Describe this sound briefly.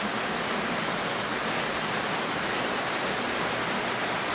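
Three-rail O-gauge model freight train of covered hopper cars rolling past on metal track, a steady rushing clatter of wheels on the rails with a low hum underneath.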